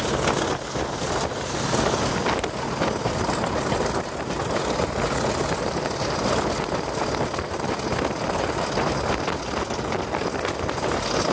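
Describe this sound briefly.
English Electric Class 40 diesel locomotive running along the line, its 16-cylinder turbocharged engine droning steadily, with heavy wind buffeting the microphone at the cab window.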